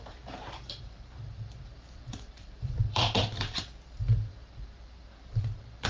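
Trading cards handled against a rigid clear plastic top loader: scattered sharp plastic clicks and taps, with a loud cluster of clicks and rustles about two and a half seconds in and a few more near the end.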